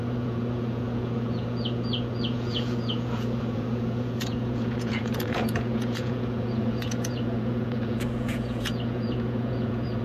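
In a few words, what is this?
chick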